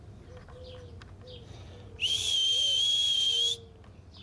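A person whistling one long, steady, high note for about a second and a half, starting about two seconds in, with faint short chirps around it.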